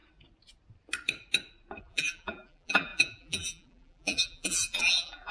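Knife and fork clicking and scraping against a plate as food is cut up, a string of sharp separate clinks followed by longer scrapes about four and a half seconds in.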